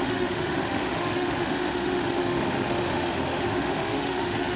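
Kubota DC-93 Extra combine harvester's diesel engine and threshing machinery running steadily as it cuts rice: a loud, even mechanical drone with a constant hum.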